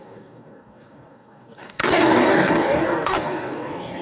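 A skateboard and rider slamming onto a concrete floor in a failed handstand trick: a sudden loud crash about two seconds in that dies away over the next two seconds, with two more sharp knocks from the board clattering.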